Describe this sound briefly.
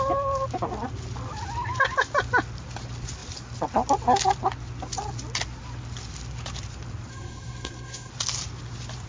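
Hens clucking.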